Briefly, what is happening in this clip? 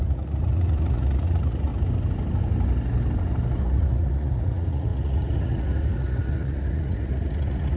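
Diesel locomotive's engine running with a heavy, steady low rumble as it draws slowly past at close range hauling coaches.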